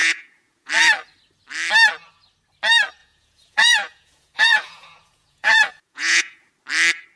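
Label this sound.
duck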